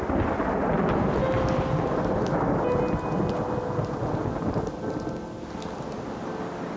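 Thunder breaking suddenly into a long, deep rumble that slowly dies away, with rain, over faint held piano notes.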